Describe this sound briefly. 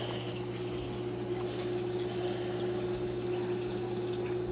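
Small submersible aquarium powerhead running with a steady electric hum, and water flowing and trickling as it pumps water into the tank.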